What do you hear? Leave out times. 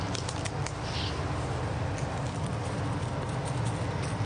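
Plastic cling film crinkling and crackling in quick irregular clicks as it is unrolled, wrapped and pressed by gloved hands over a wet-painted guitar body, over a steady low hum.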